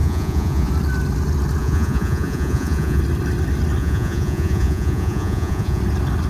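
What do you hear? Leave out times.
The four nine-cylinder Wright R-1820 Cyclone radial engines of a B-17 Flying Fortress running at taxi power as the bomber rolls past and away. The engine sound is a steady low drone.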